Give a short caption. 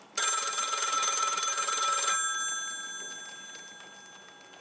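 Desk telephone ringing.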